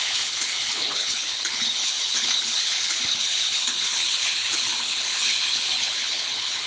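Spiced goat-head meat and potatoes sizzling in hot oil in a steel kadai over a wood fire: a steady hiss, with the wooden spatula stirring the pieces.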